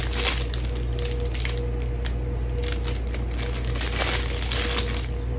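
Packaging crinkling and rustling as a soap bar is unwrapped by hand, in irregular bursts that are busiest at the start and again about three and a half to four and a half seconds in, over a steady low hum.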